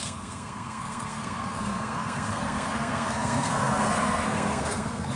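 A car passing on the road: its tyre and engine noise swells to a peak about three and a half seconds in, then fades away.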